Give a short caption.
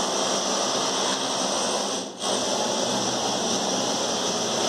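Metal-cutting work on a riveted steel ship's hull: a loud, steady rushing hiss.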